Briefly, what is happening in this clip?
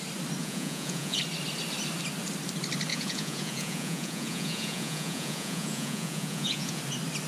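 Small songbirds chirping and calling on and off over a steady outdoor background hiss.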